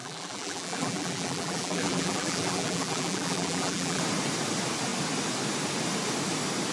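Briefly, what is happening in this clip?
Ocean surf.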